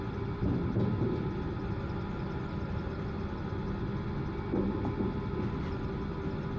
Riffa, Bahreïn - Oil extraction - Barhain
Désert du Bahrain - sur la route du "Three of Life"
Extraction sur le champ pétrolifère.
المحافظة الجنوبية, البحرين